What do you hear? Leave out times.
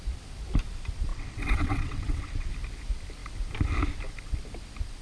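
Small waves lapping and slapping against the hull of a drifting jet ski over a low, steady rumble, with a few sharp knocks.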